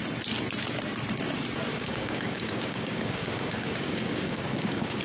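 A blade shaving the rind off a sugar cane stalk: quick, irregular scraping and cutting strokes, several a second, over a steady outdoor background hiss.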